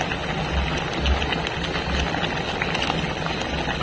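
Chili-and-tamarind gravy boiling hard in a pan, a steady bubbling with many small pops, over a low steady hum.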